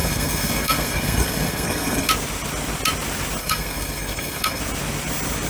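Five light, sharp clicks at uneven intervals from a Sony RMT2100 remote control being operated as its buttons are pressed.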